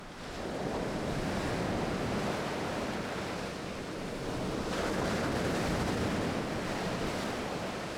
Soundscapes > Nature
250815 151347 PH Strong waves at Masasa beach
Strong waves at Masasa Beach. I made this recording during a windy and wavy day, on a beautiful sand beach called Masasa beach, located in the south of Tingloy island, in Batangas province, Philippines. Hopefully, I found a nice place sheltered from the wind, ideal to record theses strong and big waves ! Recorded in August 2025 with a Zoom H5studio (built-in XY microphones). Fade in/out applied in Audacity.
field-recording, splashing, Philippines, ambience, water, waves, tingloy, strong, atmosphere, splash, coast, surf, sand, soundscape, seaside, sea, big, ocean, crashing, beach, shore, island, surfing